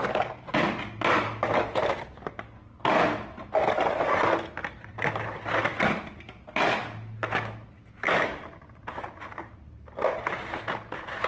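Hot Wheels blister-card packaging being handled and opened: irregular crackling and crinkling of plastic and cardboard, with sharp snaps and clicks.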